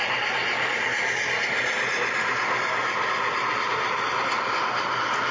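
O gauge three-rail model trains running on the layout's track, a steady rolling rumble of wheels on rail.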